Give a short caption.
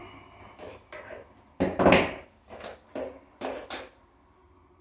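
Metal hand tools clattering.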